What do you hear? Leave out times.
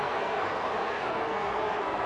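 Steady crowd noise filling a baseball stadium, an even hum of many voices with no single call standing out.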